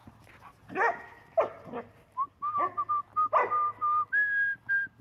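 Airedale terriers playing rough, giving short falling yelps and barks. Over this runs a high, thin tone held in several stretches; it steps up once and wavers near the end.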